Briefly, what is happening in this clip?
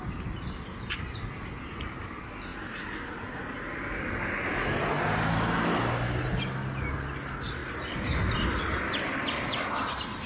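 A car passes the bicycle.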